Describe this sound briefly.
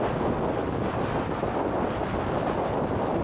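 Wind buffeting a motorcycle-mounted camera microphone at highway speed: a loud, steady, fluttering rush that covers the engine and tyre noise.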